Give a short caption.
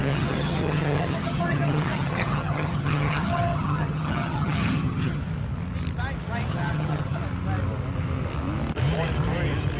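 Several motocross bike engines revving up and down as the bikes race around the track, the pitch rising and falling over and over.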